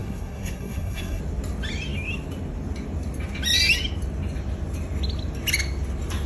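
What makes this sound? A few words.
canary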